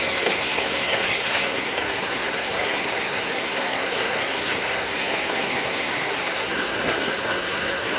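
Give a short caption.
Shallow mountain stream running over stones and pebbles, a steady rushing babble of water.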